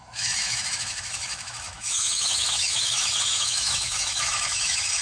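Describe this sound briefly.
Axial SCX24 mini RC crawler on stock axle gears, its small electric motor and gear train whining as it crawls slowly up a steep board.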